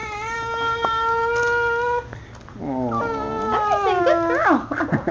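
Infant crying: one long, steady wail of about two seconds, a short pause, then a second wail and several shorter sobbing cries.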